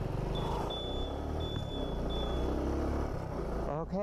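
Motorcycle engine running steadily while riding along a road, with wind noise rushing over the microphone.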